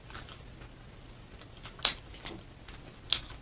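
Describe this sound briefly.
Crispy KFC fried chicken being torn apart by hand and chewed: irregular sharp crunches and crackles, a few of them louder, over a faint steady low hum.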